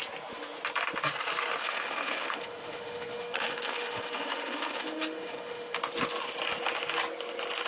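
Hand screwdriver turning out the fairing screws on a Harley-Davidson Road Glide, with rapid fine clicking in three bursts as it turns. A faint steady hum runs underneath.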